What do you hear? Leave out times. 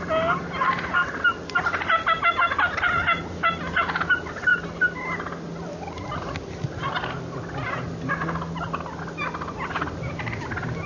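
A flock of wild turkeys calling close by.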